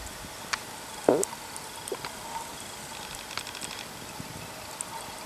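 Wood campfire embers crackling faintly, with scattered sharp pops and one louder short pop about a second in.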